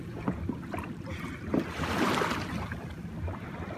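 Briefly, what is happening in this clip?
Shallow water splashing and washing around a wooden outrigger dugout canoe as it is paddled in and hauled ashore.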